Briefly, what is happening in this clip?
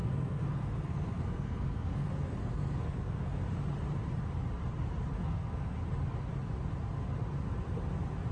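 Interior noise of a 2001 Nissan Maxima GLE cruising at freeway speed.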